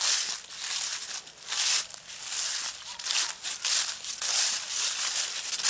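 Footsteps crunching and shuffling through a thick layer of dry fallen leaves at a steady walking pace, a crackling rustle with each step.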